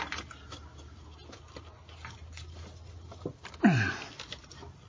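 Scattered light clicks and taps of hoses and fittings being handled as radiator line connections are fitted, over a low steady hum. Near the end comes a short grunt that falls in pitch.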